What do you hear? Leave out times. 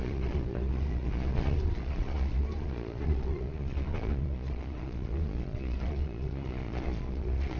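Passenger train coach heard from inside while running at speed: a steady low rumble of wheels on rail, with scattered clicks and knocks.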